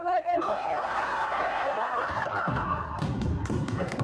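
Several young men shouting and screaming together in excitement, one yelling '진짜!'. Heavy thumps come near the end as someone jumps and stamps on the floor.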